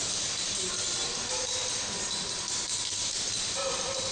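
Scattered small clicks, ticks and light taps from kinetic sound sculptures and vibrating objects, over a faint steady high tone.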